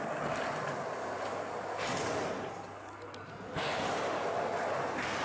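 Skateboard wheels rolling on the concrete floor and wooden ramp, with a sudden loud impact about three and a half seconds in as the board hits the ramp, followed by about a second of louder rolling.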